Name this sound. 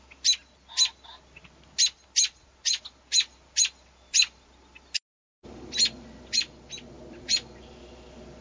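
robin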